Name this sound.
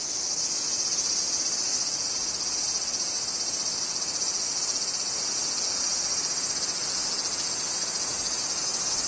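cicada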